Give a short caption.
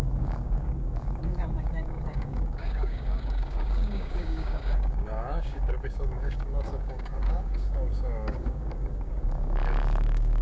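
Car driving slowly along a rough, patched lane, heard from inside the cabin.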